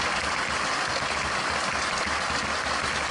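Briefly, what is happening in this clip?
Heavy rain falling on plastic tarps and corrugated roofing, with water streaming off the awning edges.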